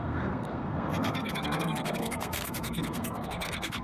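Welding arc crackling in fast, irregular pops as the hole in a steel plough disc is welded up. The crackle starts about a second in.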